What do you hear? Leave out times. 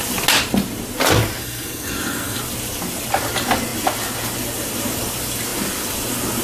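Kitchen items being handled.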